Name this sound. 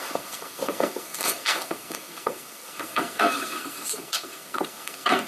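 handling noise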